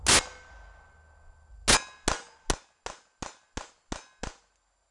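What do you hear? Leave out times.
GSG 1911 .22 LR pistol firing.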